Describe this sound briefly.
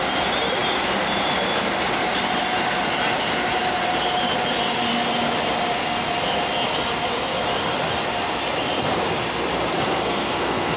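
Steady rumble and hiss of city background noise at an open-sided rooftop futsal pitch.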